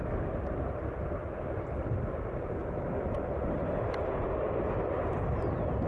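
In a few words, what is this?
turboprop aircraft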